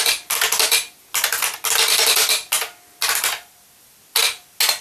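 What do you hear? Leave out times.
IBM Model M keyboard's buckling-spring keys clacking under fast typing, in bursts of rapid clicks with short pauses between.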